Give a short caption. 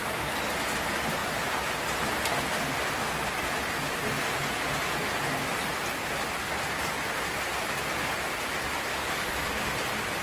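Rain falling steadily in a thunderstorm, a continuous even hiss.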